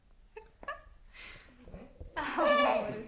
Speech > Solo speech
Baby daughter laughing
my baby daughter laughting at 11 months. Recorded with Tascam H5
laughing, laugh, child, happy, infant